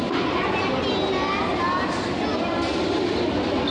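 Many children's voices chattering at once in a room, a steady hubbub of overlapping talk, with one sharp knock about a third of a second in.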